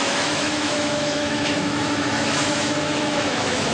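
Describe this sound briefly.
Steady drone of a fishing boat's engine and deck machinery.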